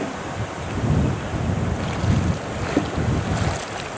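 Wind buffeting the microphone outdoors, with water sloshing and lapping as a kayak slides off into floodwater and is paddled away.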